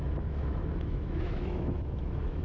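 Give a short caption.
Motor scooter engine running at a steady cruise while riding, with wind and road noise on the microphone.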